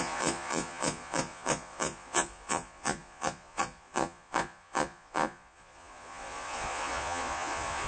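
Hammer nailing a wooden deck board, about sixteen sharp blows at roughly three a second, stopping about five and a half seconds in. A steady rushing noise follows.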